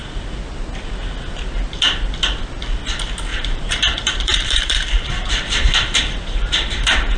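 Three quick, sharp shots from a WE Tech GP1799 gas blowback airsoft pistol about halfway through, with scattered fainter clicks and pops before and after.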